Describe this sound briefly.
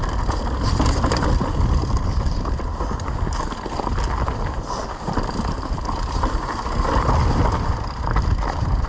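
Mountain bike riding fast downhill on a dry, rocky dirt trail: tyres rolling and crunching over loose dirt, leaves and stones, with the bike rattling over bumps and wind rushing over the microphone.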